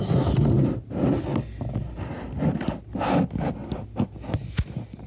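Close handling noise: rubbing, scraping and irregular light knocks as the recording device is gripped and adjusted, with one sharp click a little before the end.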